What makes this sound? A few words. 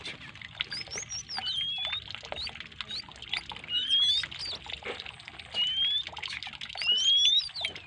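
running water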